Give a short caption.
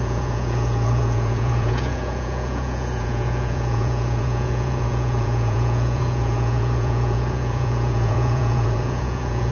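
Diesel engines of a JCB 3DX backhoe loader and a Sonalika 42 DI RX tractor running steadily side by side, a deep even drone.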